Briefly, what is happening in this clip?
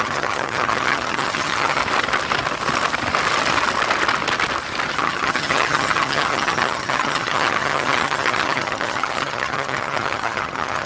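Wind rushing over the microphone with engine and road noise from a moving motorcycle, a loud steady rush.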